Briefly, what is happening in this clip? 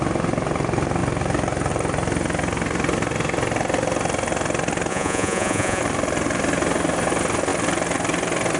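Turbine helicopter approaching and settling onto an offshore rig's helideck, rotor and engine running loud and steady, with a high turbine whine throughout.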